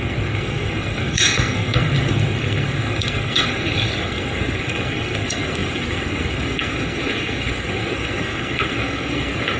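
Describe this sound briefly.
Ground meat sizzling as it browns in frying pans on the stove. A wooden spoon stirs it, clacking sharply against the pan now and then.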